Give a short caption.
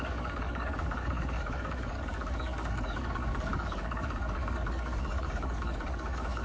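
Diesel engine idling steadily with a low, even chug.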